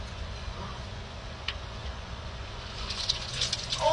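Steady low rumble of a car engine idling, with a short hissing splash near the end as an iced drink is poured out.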